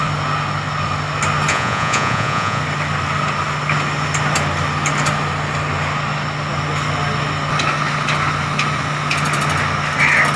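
Poultry-shed egg collection conveyor running: a steady mechanical hum with scattered light clicks, and a brief louder, higher sound a little before the end.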